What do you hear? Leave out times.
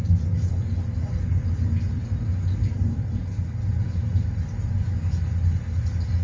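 A steady low machine hum, unchanging throughout, with no other distinct sound on top.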